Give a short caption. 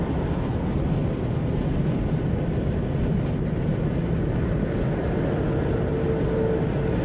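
Steady road and wind noise heard inside a car cruising on a motorway: tyres on the road surface and engine running at a constant speed.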